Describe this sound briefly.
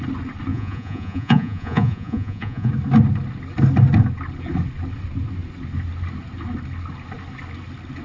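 Water rushing along the hull of a Beneteau sailing yacht under way, with wind on the microphone.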